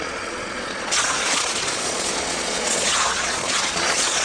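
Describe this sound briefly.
Motorized toy race-track booster whirring as die-cast toy cars are fed through its spinning wheels and shot out, clattering along the plastic track.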